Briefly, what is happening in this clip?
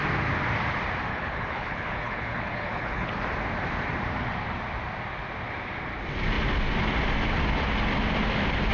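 Motorway traffic noise, a steady rush of passing vehicles.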